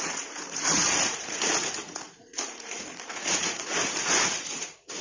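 Plastic packaging crinkling and rustling in irregular swells as it is handled, with a couple of brief pauses, while a kurti is taken out of it.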